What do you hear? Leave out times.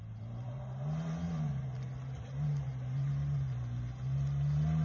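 Red Ferrari's engine running with the throttle blipped up and down at low revs as the car pulls away.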